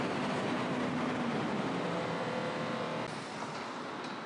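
A road vehicle driving past on the street, its engine and tyre noise fading steadily away.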